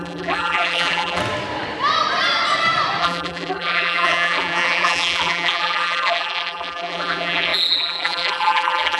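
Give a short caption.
Volleyball match in a gymnasium: players' and spectators' voices and calls echoing in the hall, with the thumps of the ball.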